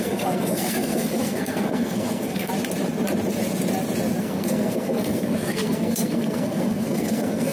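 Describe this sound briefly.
Passenger train running, heard from inside the coach: a steady rumble of wheels on rails with scattered sharp clicks and knocks.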